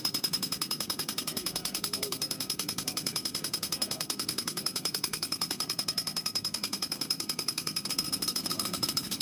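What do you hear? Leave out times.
Air-driven impact mole (moling machine) running underground, a rapid, even hammering that keeps up without a break as it bores through soil to pull in the new poly water pipe. A steady high whistle runs over the hammering.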